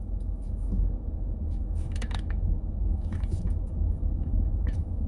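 Cabin noise of a camper van driving slowly over a dirt road: a steady low rumble from the engine and tyres, with scattered light clicks and clinks of loose things rattling.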